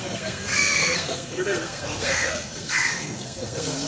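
A bird gives three short calls, about a second in, past the middle, and near the end, over faint distant voices.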